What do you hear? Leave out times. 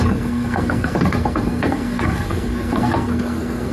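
Honey and citrus sauce reducing in a pan on a gas burner, its bubbles popping in irregular sharp ticks over a steady low hum.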